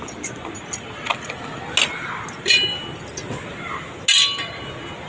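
Kitchen dishes clinking as they are handled: three sharp knocks, about one and a half, two and a half and four seconds in, the later two with a short ring, among a few softer ticks.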